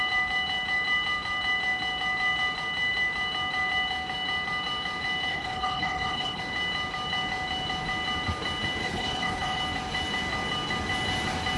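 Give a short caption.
Level-crossing warning bell ringing steadily as an electric freight locomotive approaches.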